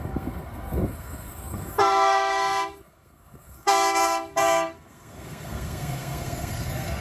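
Diesel freight locomotive's multi-note horn sounding a long blast of about a second, then two shorter blasts, over wind buffeting the microphone. The rumble of the approaching locomotives builds near the end.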